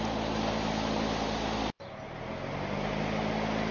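Electric fan running steadily, a low hum under a broad rush of air as it blows across a model sail. About halfway through the sound cuts out suddenly, then comes back and builds up again over a second or so.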